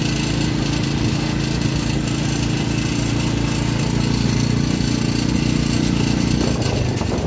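The engine of a small passenger vehicle running steadily under way, heard from inside the open cabin. Its note changes about six and a half seconds in.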